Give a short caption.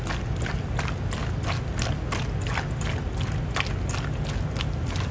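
A gloved hand kneading cubed pork belly in its seasoning in a stainless steel bowl.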